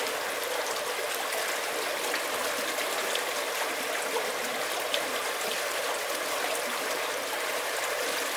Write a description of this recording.
Recorded inside a concrete pipe under Park Rd 1C (between Bastrop and Buescher State Parks) with Alum Creek passing underway. Equipment: Marantz PMD661 & a stereo pair of DPA 4060's